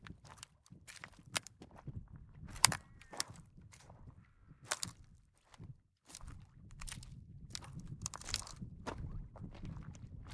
Aminteo, Greece - Ancient lake of petres